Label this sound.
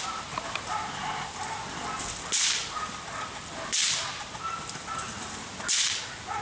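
whip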